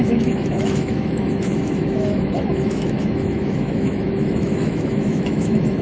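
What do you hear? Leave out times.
Steady cabin noise of an Airbus A320-family jet's engines at taxi power, heard from inside the cabin.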